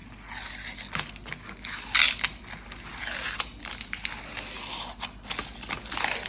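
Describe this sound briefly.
Handling of plastic packaging.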